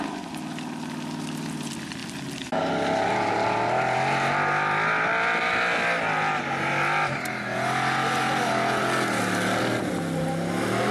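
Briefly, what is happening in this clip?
Formula Offroad race car's engine running at high revs, its pitch rising and falling repeatedly as the throttle is worked.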